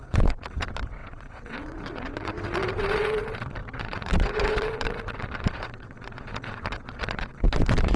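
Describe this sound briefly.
Wind rushing over the microphone of a camera riding along a paved path, with loud knocks and bursts from jolts.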